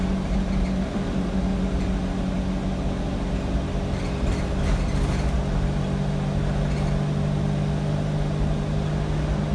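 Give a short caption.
Diesel engine of an Alexander Dennis Enviro200 single-decker bus pulling along, heard from inside the cabin: a steady drone whose pitch shifts a few times as the revs change. Several brief knocks and rattles sound from the bodywork.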